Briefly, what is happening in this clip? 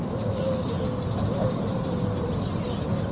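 Swallows and house martins twittering over a pond, against a steady low hum of distant traffic.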